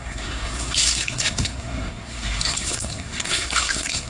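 Water-soaked, glitter-coated floral foam being squeezed and crushed by hand, crackling in short clusters while water drips and trickles out into a glass bowl.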